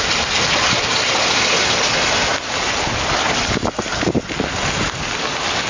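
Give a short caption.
Stormwater runoff rushing along a street gutter beside the curb, with rain falling, a steady wash of water noise.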